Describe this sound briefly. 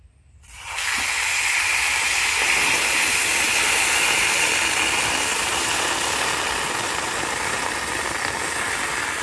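Hot cast aluminum quenched in a bucket of water, hissing and sizzling loudly as the water boils against the metal.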